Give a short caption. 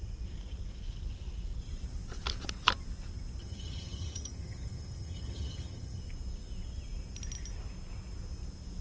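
Tropical riverbank ambience: a steady high insect drone with short bird and insect chirps scattered throughout, over a low constant rumble.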